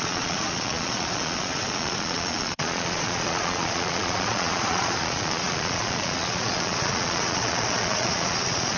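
Steady outdoor ambience: a continuous hiss of running river water with a steady high-pitched insect drone over it, cut by a split-second gap about two and a half seconds in.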